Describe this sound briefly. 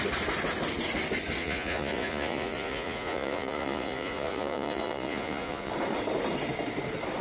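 JR Freight container train of Koki flat wagons rolling past, a loud steady rumble with the clickety-clack of wheels over rail joints.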